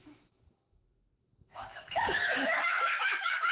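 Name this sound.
laughter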